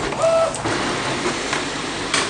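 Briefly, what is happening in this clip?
Epson SureColor P900 inkjet printer running as it finishes the nozzle-check print and feeds the sheet out.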